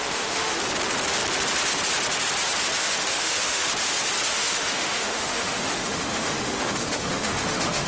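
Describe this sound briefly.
Onboard sound of a 250cc two-stroke superkart engine at racing speed.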